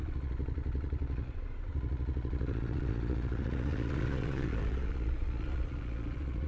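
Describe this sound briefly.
Honda NC750X's parallel-twin engine running as the bike rides along.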